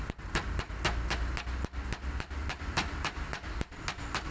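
Hammer striking metal in quick light blows, about four a second, knocking the lock on the steering rack's freshly fitted rack end (inner tie rod) into place to secure it.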